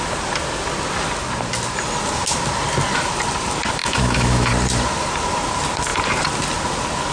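Sparse crackles and pops from a smouldering campfire, a few of them sharper. A short low snore comes about halfway through.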